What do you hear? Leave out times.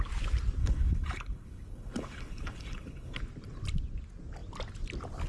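Wind rumbling on the microphone over water lapping at a bass boat's hull, with scattered small splashes and knocks as a largemouth bass is let back into the water over the side.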